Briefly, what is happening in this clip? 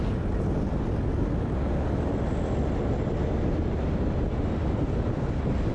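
Steady wind rush buffeting the microphone of a camera riding along a paved road, a dense low roar that holds the same level throughout.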